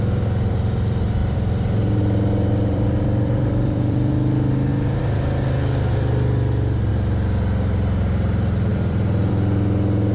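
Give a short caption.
A vehicle engine running steadily, its pitch drifting up and down again and again.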